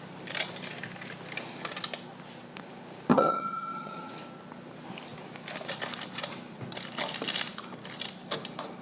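A silicone spatula tapping and scraping inside a stainless steel mixing bowl as cheesecake batter is scraped out of it, in light scattered clicks. About three seconds in, a sharper metal knock makes the bowl ring briefly; a quick run of small clicks follows near the end.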